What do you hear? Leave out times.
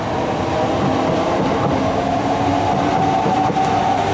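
Southeastern Class 395 'Javelin' electric multiple unit running into the platform, its motors giving thin whining tones that glide upward while the wheels rumble on the rails. It grows steadily louder as it draws alongside.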